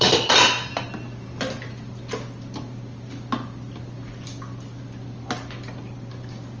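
Spoon knocking against the stainless steel inner pot of an Instant Pot while stirring: two loud clattering knocks about half a second in, then a few faint scattered taps.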